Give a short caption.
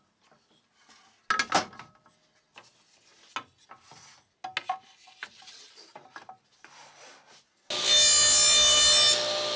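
A Ridgid table saw runs briefly and cuts off.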